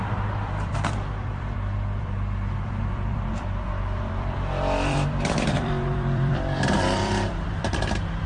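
Car engine running at speed, heard from inside a moving car's cabin, with a few short surges in pitch as it revs and several sharp cracks over the steady drone.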